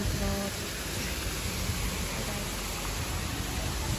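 Artificial rock waterfall: a sheet of water pouring off a ledge and splashing into a shallow pool, a steady rushing hiss.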